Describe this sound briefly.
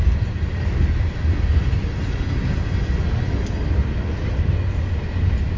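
Freight train led by an EMD SD70ACe-T4 diesel-electric locomotive rolling past: a steady deep rumble from the engine and train.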